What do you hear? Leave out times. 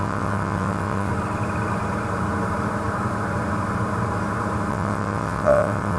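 Engine of an open safari game-drive vehicle running steadily as it drives slowly along a dirt track.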